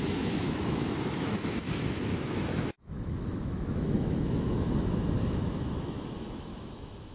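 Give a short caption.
Ocean surf breaking and washing up a sandy beach, a steady rush of waves.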